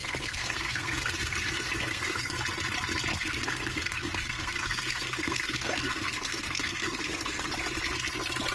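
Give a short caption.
Water running and splashing steadily into a DIY polypropylene sieve filter through its float-operated inlet valve. With the float already up, this much flow means the valve is not shutting off properly.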